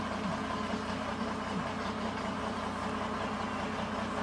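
Engine idling steadily, with one sharp click near the end.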